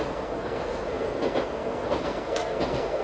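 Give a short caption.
Ichibata Electric Railway 2100 series electric train running at speed, heard from inside the car. It makes a steady rumble of wheels on rails, with scattered clicks and knocks from the track.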